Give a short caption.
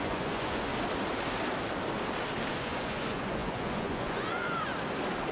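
Steady rush of waves and boat wake spray in rough inlet water, with wind buffeting the microphone.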